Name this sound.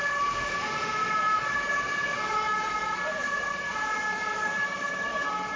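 siren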